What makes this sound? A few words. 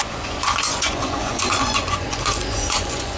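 plastic bottle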